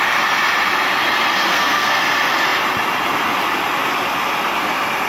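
Electric heat gun running steadily, its fan blowing a constant rush of hot air to shrink heat-shrink labels onto wires.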